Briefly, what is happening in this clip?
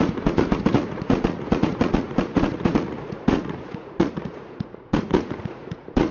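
Fireworks display.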